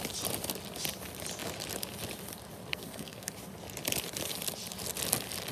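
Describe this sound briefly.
Rustling and crinkling handling noise close to the microphone, full of small irregular clicks and scrapes.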